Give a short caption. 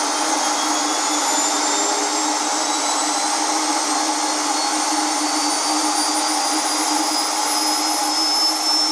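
Exposed vacuum-cleaner motor running up under rising voltage, its whine climbing steadily in pitch.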